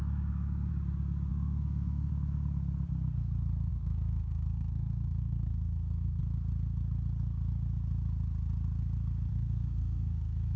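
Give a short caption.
Mitsubishi Lancer Evolution IV's turbocharged 2.0 L 4G63 four-cylinder idling steadily through an aftermarket exhaust.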